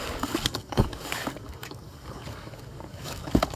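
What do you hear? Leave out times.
A hiker's footsteps and scuffs climbing a steep mountain trail, with several sharp knocks and scrapes.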